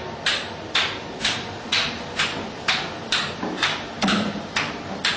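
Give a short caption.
Two heavier thumps.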